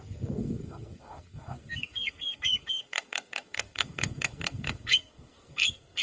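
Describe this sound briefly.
Javan myna singing in bouts: rapid trains of clicking notes mixed with short whistled chirps that slide up and down.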